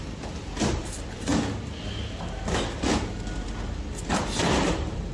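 Scissors cutting through folded black craft paper: a series of short, irregular snips about a second apart, the loudest near the end.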